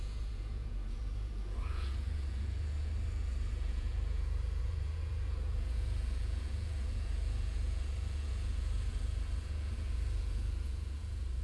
kautenbach, station, train passing by
At the terminal station. A train passing by. The harsh sounds of the railroad track and the trains wheels.
Kautenbach, Bahnhof, Zug fährt vorbei
Am Bahnhof. Ein Zug fährt vorbei. Das harte Geräusch der Schienen und die Signalpfeife des Zuges.
Kautenbach, gare, train traversant
À la gare. Un train passe. Le dur bruit des rails et le klaxon du train.
Project - Klangraum Our - topographic field recordings, sound objects and social ambiences
Kautenbach, Luxembourg